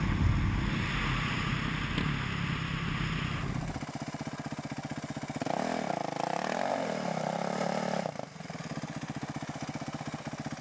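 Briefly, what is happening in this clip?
Kawasaki KLX 450 dirt bike's single-cylinder four-stroke engine.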